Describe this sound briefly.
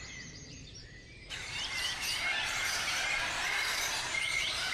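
Forest ambience: many birds chirping and calling over a steady background hiss.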